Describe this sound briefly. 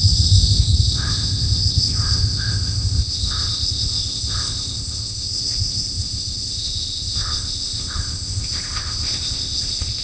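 Outdoor garden ambience: a steady, high, pulsing insect chorus.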